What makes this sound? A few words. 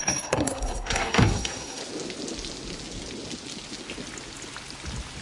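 rain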